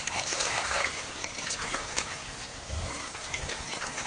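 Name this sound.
river water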